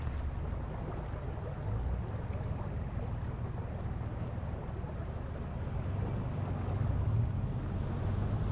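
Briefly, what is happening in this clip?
A four-wheel drive's engine running over a steady rush of river water.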